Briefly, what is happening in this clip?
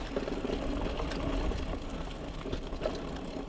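Hardtail mountain bike, a Trek Marlin 6, rolling over a dirt singletrack: a steady whirring buzz that swells and fades, with scattered clicks and knocks over bumps.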